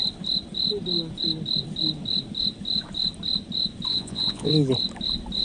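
A cricket chirping steadily: one high, even pulse repeated about three and a half times a second.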